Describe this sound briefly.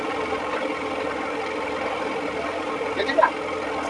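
A machine runs with a steady drone. Over it come rubbing and rasping sounds of hand work on the inside of a tractor-trolley tyre being readied for a puncture repair.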